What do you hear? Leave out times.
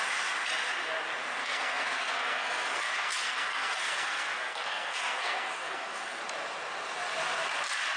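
Ice hockey game sounds: skates scraping and carving the ice in a steady hiss, with sharp clacks of sticks on the puck and the ice scattered throughout, and players' indistinct shouts.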